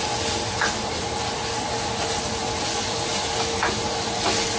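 Ground pork frying with onion and garlic in a nonstick pan, a steady sizzle as a spatula breaks up and stirs the meat, with two short clicks of the spatula against the pan.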